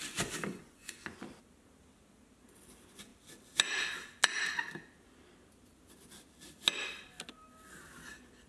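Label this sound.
apple slicing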